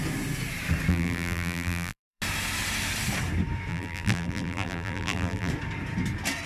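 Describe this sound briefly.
Binderberger SSP 450 saw-splitter firewood processor running: a steady machine drone with repeated sharp cracks and clatter of wood being split and pieces tumbling onto the conveyor.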